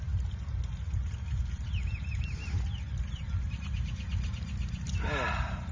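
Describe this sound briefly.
Steady low rumble of wind on the microphone.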